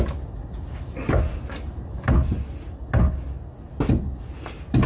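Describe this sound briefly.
BMW E46 rear differential being rocked and worked loose by hand, its heavy housing knocking and clunking against the subframe and mounts in about seven irregular thumps.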